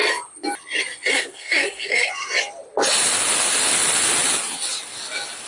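A pressure cooker on a gas stove suddenly vents steam with a loud, steady hiss about two and a half seconds in, which slowly fades.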